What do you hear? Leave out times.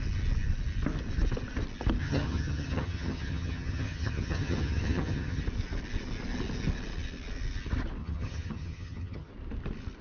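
Mountain bike ridden over rough dirt and rock, heard from the bike: wind on the microphone with a steady run of knocks and rattles from the tyres and frame over the bumps.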